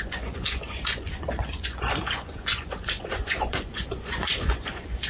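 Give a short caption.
Eating sounds: fingers mashing and mixing rice with dal on a steel plate, and chewing, with many short clicks and smacks throughout.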